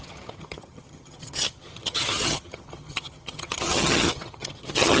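A reflective mummy bag from a hypothermia kit being unfolded and laid out by hand: several short bursts of crinkling, ripping noise from its fabric, the longest about two seconds in and near the end.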